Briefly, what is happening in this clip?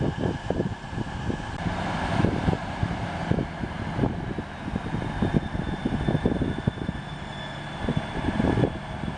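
A single-decker bus engine running as the bus drives along the street.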